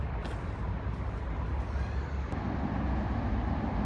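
Steady low rumble of outdoor background noise, with a few faint clicks from the camera being handled.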